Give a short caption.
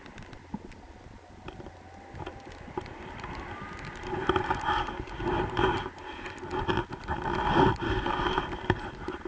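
Wind buffeting an action camera's microphone in flight, a steady rushing noise with fine crackle.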